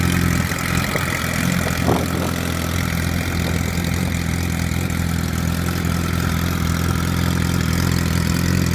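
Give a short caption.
2006 Yamaha R1's inline-four engine idling steadily just after being started.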